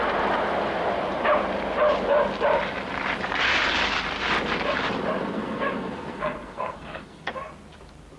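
A car's tyres crunch on a gravel drive as it rolls up and stops, the crunch loudest about four seconds in before it fades. About one and a half seconds in, four short animal calls sound in quick succession.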